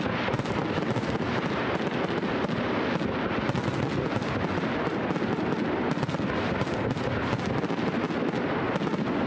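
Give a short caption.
Aerial firework shells of a professional display launching and bursting in a dense, continuous barrage of overlapping bangs.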